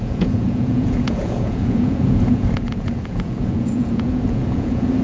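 Steady engine and road drone of a Honda car driving slowly on a snow-covered road, heard from inside the cabin, with a few faint ticks.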